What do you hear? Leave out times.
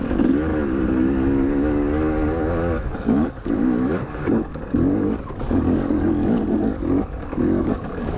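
KTM 250 two-stroke enduro bike engine under throttle on rough ground.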